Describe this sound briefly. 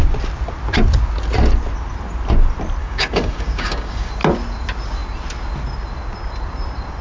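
Seat Ibiza hatchback's doors and tailgate being worked.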